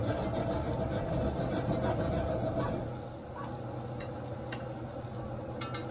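Ribeye steaks sizzling in butter in a cast-iron skillet as a spoon bastes them, louder for the first three seconds or so, with a couple of light clinks of the spoon against the pan later on.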